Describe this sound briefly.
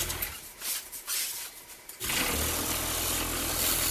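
Scroll saw running with its reverse-tooth blade cutting through thin wood: a steady motor hum under the rasp of the blade in the cut.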